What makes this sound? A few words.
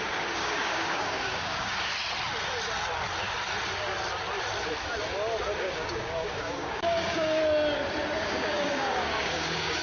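combine harvester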